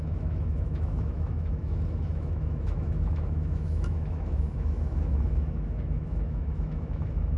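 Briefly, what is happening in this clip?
Intercity passenger train running on the rails, heard from inside the carriage.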